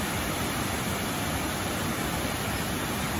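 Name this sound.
rushing noise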